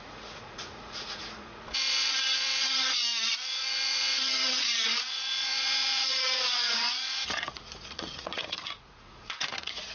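Cordless oscillating multi-tool cutting through the small tabs that hold dovetail box panels in a plywood sheet: it starts about one and a half seconds in and whines steadily for about five seconds, its pitch sagging twice as the blade bites. After it stops come a few light clacks of the plywood pieces being handled.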